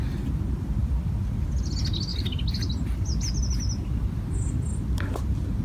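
A songbird sings a short run of quick, high repeated notes, followed a second later by a couple of brief chirps, over a steady low outdoor rumble. A couple of faint clicks come near the end.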